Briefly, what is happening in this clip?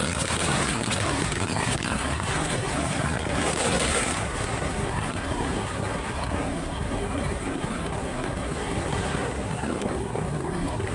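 Honda XR650L single-cylinder four-stroke engine running at steady road speed, mixed with heavy wind rush on the handlebar-mounted microphone.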